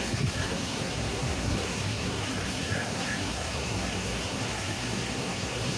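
Steady splashing and hiss of pond aerators churning the water surface across a fishing pond, with a low knock about half a second in and a few faint short high chirps.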